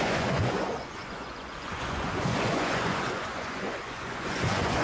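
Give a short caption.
Small waves breaking and washing up a sandy beach.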